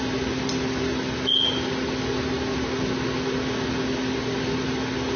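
Steady low hum of a running appliance, with one short high beep about one and a half seconds in and a couple of faint clicks before it.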